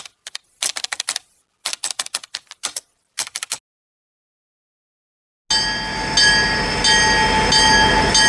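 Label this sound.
typing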